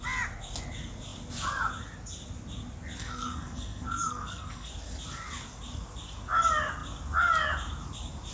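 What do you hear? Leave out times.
Crows cawing: a string of short, harsh caws.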